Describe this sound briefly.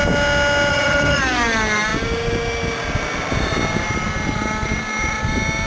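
Align T-Rex 600 Nitro Pro radio-controlled helicopter in flight, its O.S. 50 Hyper nitro engine with a Hatori performance muffler running steadily along with the rotor.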